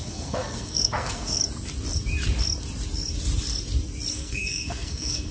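An insect chirping in short, high-pitched pulses about twice a second, over a steady low rumble.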